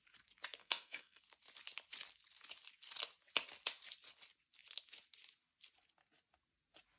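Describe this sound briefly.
Slime being stretched, folded and pressed by hand, giving sticky crackles and pops.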